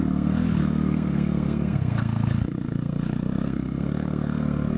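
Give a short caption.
Small single-cylinder trail motorcycle engine pulling along a muddy lane. Its note rises and falls with the throttle, with several brief dips as the throttle is eased off.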